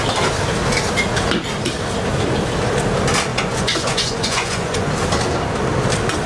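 A metal ladle clanking and scraping against a steel wok as noodles and bean sprouts are stir-fried over a gas flame, with frequent sharp clanks over steady sizzling and a faint steady hum.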